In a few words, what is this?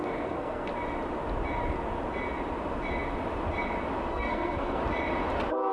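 train horn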